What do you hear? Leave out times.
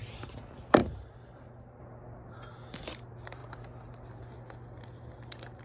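A phone being set down on a hard tabletop.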